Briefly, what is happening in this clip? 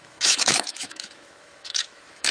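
Cardboard box and foam packing rustling and scraping as an airsoft rifle is handled and lifted out of them.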